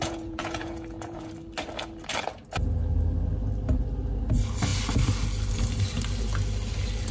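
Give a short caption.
Wire whisk clicking irregularly against a plastic mixing bowl as eggs and diced potato are beaten.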